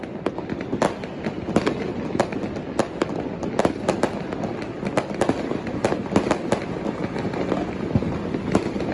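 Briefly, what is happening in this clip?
Fireworks and firecrackers going off all around at once: a continuous dense crackle of bangs and pops.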